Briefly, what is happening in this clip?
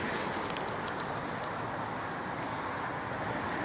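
Steady rushing outdoor noise of wind and distant road traffic, starting a moment in.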